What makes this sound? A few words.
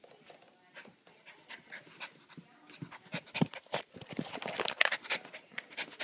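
dog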